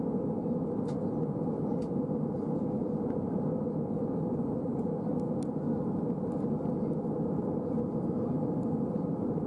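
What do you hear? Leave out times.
Steady cabin noise of an Airbus A320-232 in flight, heard from a window seat over the wing: the dull, even roar of its IAE V2500 jet engines and the airflow past the fuselage, with a few faint ticks now and then.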